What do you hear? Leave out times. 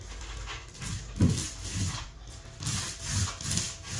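Small paint roller on a pole being worked over wet drywall plaster on a ceiling to raise a popcorn texture.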